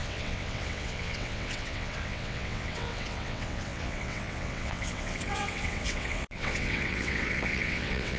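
Outdoor night ambience: a steady low rumble of distant traffic, with a steady high insect chirring that stands out more after the sound cuts out for an instant about six and a half seconds in.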